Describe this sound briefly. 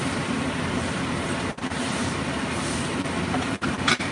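Spatula stirring vegetable stuffing in a frying pan.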